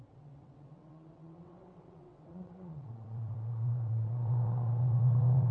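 A motor vehicle's engine, faint at first, dips in pitch about halfway through, then grows much louder and holds a steady low hum.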